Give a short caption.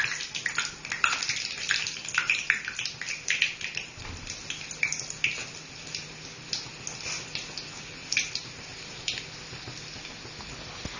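A wheat-flour puri deep-frying in hot oil in a steel kadai.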